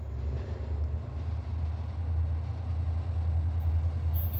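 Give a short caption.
Diesel locomotive approaching on the track, a low rumble that grows steadily louder as it nears.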